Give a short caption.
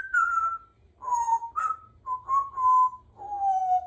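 Congo African grey parrot whistling a string of about a dozen short whistled notes, several sliding down in pitch, ending on a longer falling note.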